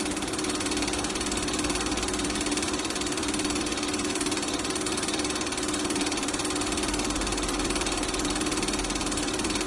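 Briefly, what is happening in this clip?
Super 8 film projector running: a steady mechanical whir and hum over constant hiss.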